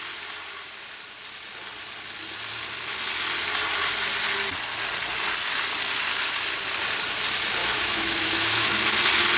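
A steady hiss that grows louder in the second half and is loudest near the end, with a few faint held low tones.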